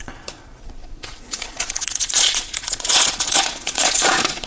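A Donruss football card pack's foil wrapper being torn open and crinkled by hand. It starts with a few light clicks of cards being handled, and the crackling builds from about a second in to its loudest near the end.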